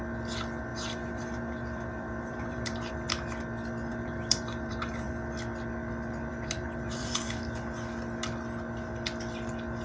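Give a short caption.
Irregular sharp mouth clicks and smacks of someone eating fruit slices, over a steady faint hum.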